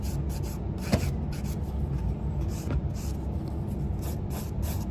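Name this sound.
nail file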